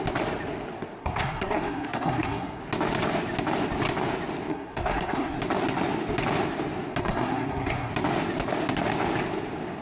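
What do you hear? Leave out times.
Aerial fireworks display: a dense, unbroken barrage of shell bursts and crackling.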